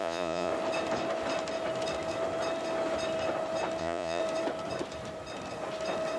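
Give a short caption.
Train hauled by the steam locomotive No. 673 "Maude" running along the line, heard from on board: clickety-clack of wheels over rail joints under a steady whine.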